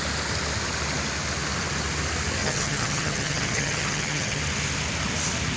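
Steady rushing of running water, with a faint low hum underneath.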